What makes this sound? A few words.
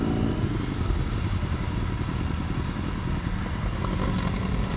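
motorcycle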